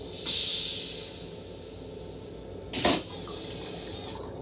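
Stainless steel train toilet flushing over the steady hum of the moving railcar. Rinse water hisses into the bowl about half a second in and fades over a second or so, then a short, loud rush comes about three seconds in.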